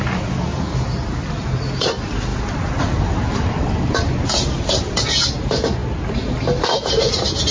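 Metal spatula scraping and knocking against an emptied wok, one knock early and then a quick string of sharp clanks and scrapes through the second half. A lit gas wok burner runs underneath with a steady rush.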